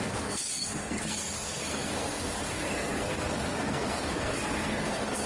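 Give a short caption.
Freight train of auto rack cars rolling past: steel wheels on rail make a steady, loud rumble, with high-pitched wheel squeal coming and going.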